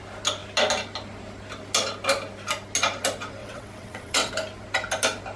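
Irregular light metallic clicks and taps of a hand tool working a bolt on the steel stabilising bracket of a round-column mill-drill head.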